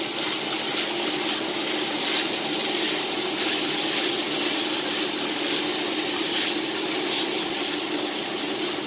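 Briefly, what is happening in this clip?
Diced beef with onions, green bell pepper and jalapeño sizzling steadily in a hot cast iron skillet, tossed and stirred with wooden spatulas.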